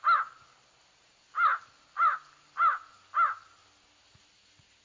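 Crow cawing loudly: one caw, then after a short pause four more in quick, even succession, each the same rising-and-falling call.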